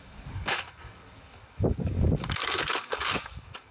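Nerf Rival Apollo XV-700 blaster, a spring-powered blaster firing foam balls, being shot and primed. There is a sharp snap a little under a second in, then a rattling clatter of the priming handle being worked, ending in another sharp snap.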